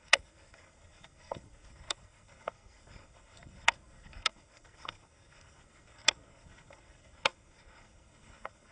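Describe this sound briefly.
Footsteps at an even walking pace.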